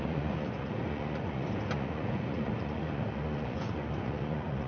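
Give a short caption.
Steady engine and tyre noise inside the cab of an HGV lorry cruising along a motorway, with a few faint ticks.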